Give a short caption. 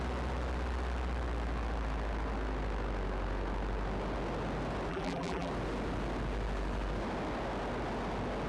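Paramotor's small backpack engine and propeller running steadily in flight. The pitch sags and recovers a little a few times. A rushing wind noise goes with it.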